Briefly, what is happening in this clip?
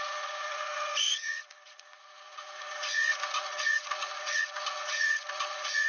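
Drill press running with a 2 3/4-inch hole saw cutting through a wooden board, its motor humming steadily.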